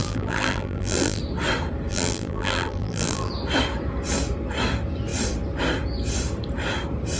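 A woman's rapid, forceful pranayama breathing: sharp inhales through the nose alternate with exhales through an O-shaped mouth, in an even rhythm of about two breath strokes a second.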